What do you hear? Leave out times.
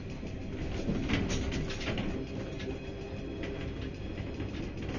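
Train running along the track.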